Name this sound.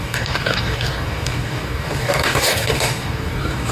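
liquid pouring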